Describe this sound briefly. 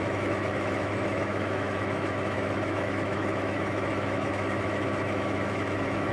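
Metal lathe running with a steady whirring hum of motor and gearing while a centre drill feeds into the spinning workpiece.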